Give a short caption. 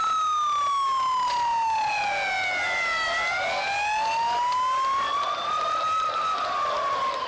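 Wailing siren.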